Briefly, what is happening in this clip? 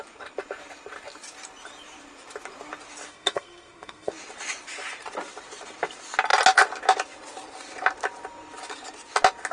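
Woodworking tool noise: a run of short loud bursts.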